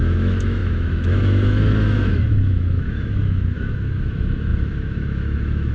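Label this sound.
ATV engine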